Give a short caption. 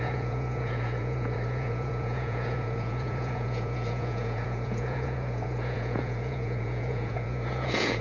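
Water draining through an aquarium gravel-vacuum siphon, a steady faint wash over a steady low hum. Three brief louder sounds break in.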